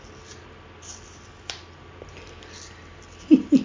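A toddler quietly biting and chewing a raw apple, with a single sharp crunch or click a little under two seconds in. Near the end, two short loud bursts of a man's laughter.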